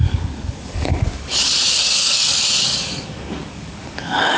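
A woman's deep, audible breath, about one and a half seconds in and lasting about a second and a half; another breath starts near the end. A few soft low thumps come in the first second.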